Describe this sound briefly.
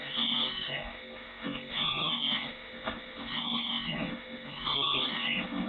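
Cats meowing in a run of short clips.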